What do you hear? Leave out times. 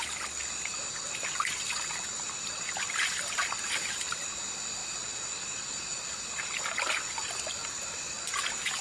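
Hands dipping and splashing in a shallow stream while picking out snails: short, irregular splashes and trickles.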